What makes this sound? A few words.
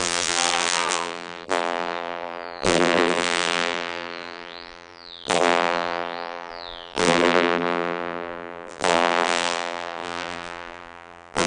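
fireworks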